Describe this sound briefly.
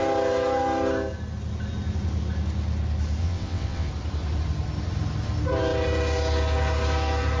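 A diesel freight locomotive's air horn blows two long blasts, each a steady multi-note chord.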